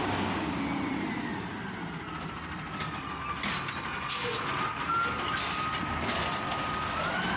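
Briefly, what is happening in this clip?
Peterbilt 320 garbage truck with an Amrep automated side-loader body working: the engine revs up and down several times with a rising and falling whine as the hydraulic arm cycles.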